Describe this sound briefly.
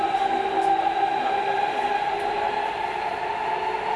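Keio 5000 series electric train heard from inside a passenger car while running. The traction motor and inverter whine climbs slowly in pitch as the train gathers speed, with occasional wheel clicks over rail joints.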